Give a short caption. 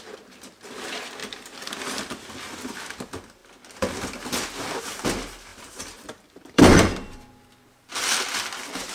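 Cardboard boxes rustling and scraping as they are moved about.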